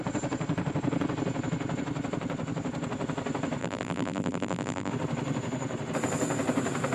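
Tandem-rotor Chinook heavy-lift helicopter flying overhead: a loud, fast chopping beat of its rotor blades, with a steady high turbine whine over it that grows a little stronger near the end.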